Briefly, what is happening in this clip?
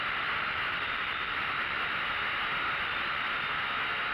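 Small quadcopter drone's motors and propellers running steadily: a loud, even whirring hiss with a faint high whine that wavers slightly in pitch.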